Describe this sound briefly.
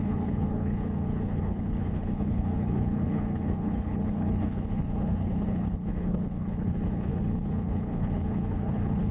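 Harley-Davidson Street 500's 494 cc V-twin under way at road speed, with wind rush over the microphone.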